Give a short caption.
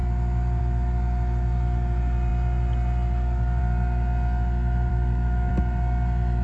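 Steady machine hum made of several constant tones that never change in pitch or level.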